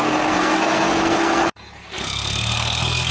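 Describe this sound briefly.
Tractor engine running, heard in edited pieces with abrupt cuts.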